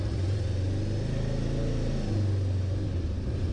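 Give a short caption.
Hunter Maverick 500's 471cc parallel-twin engine running as the motorcycle rides off.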